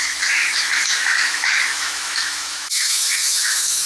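Audience applauding, faint and even, with a click about three seconds in.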